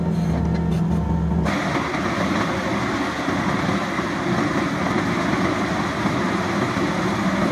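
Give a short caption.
Compact track loader engine running hard while its hydraulic Centerline HS-57 manhole cutter spins its drum into asphalt around a manhole: a steady, harsh machine din.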